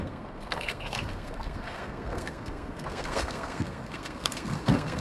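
Steady wind and water noise around a fishing boat at sea, with frequent short sharp clicks and knocks.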